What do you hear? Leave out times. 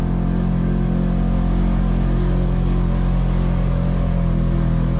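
ATV engine running steadily while riding a trail, a continuous drone that holds an even pitch.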